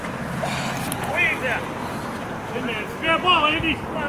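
A single sharp crack of a softball bat hitting the ball right at the start, followed by voices calling out in the distance.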